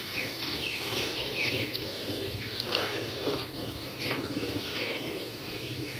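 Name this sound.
birds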